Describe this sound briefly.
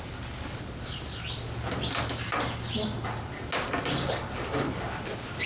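Irregular knocks and clatter for most of the stretch.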